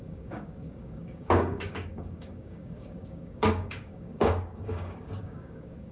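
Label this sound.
glass jars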